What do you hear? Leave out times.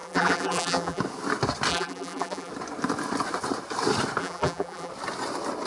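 Top zip of a Rowallan leather shoulder bag being worked open in several short, uneven strokes, with the rustle of the leather being handled.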